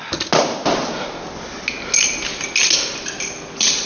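Barbell being loaded by hand: bumper plates knocking and sliding on the steel sleeves. A heavy clank comes about half a second in, followed by three sharper metallic clinks.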